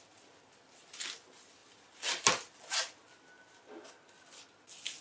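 Plastic cling film crinkling and rustling in short bursts as it is pulled from the roll and pressed around a cut melon, with a sharp knock about two and a half seconds in as the wrap roll is handled.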